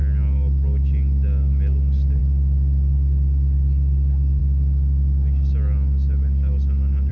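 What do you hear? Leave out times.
Cabin drone of a turboprop airliner in cruise: a loud, steady low hum with a few steady tones above it. Voices come faintly through the drone now and then.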